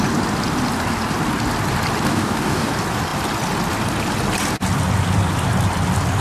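Steady rush of running water, with splashing from a swimming otter; the sound drops out for an instant about four and a half seconds in.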